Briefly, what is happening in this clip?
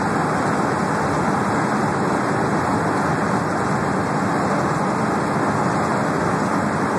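Steady engine and road noise inside a moving transit bus cruising at highway speed, with an even level and no changes.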